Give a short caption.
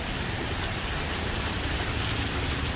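Steady rain falling on wet pavement, with traffic running on the wet road alongside as a constant low rumble.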